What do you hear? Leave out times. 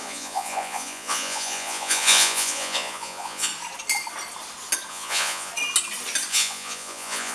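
Cutlery clinking and scraping on china as people eat: a fork and knife on a salad bowl and a spoon against a soup cup, in many sharp, irregular clinks.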